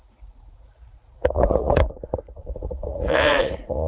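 Handling noise on a phone's microphone: rubbing and knocks that start suddenly about one and a half seconds in, over a low rumble. Near the end comes a short vocal sound that rises and falls in pitch.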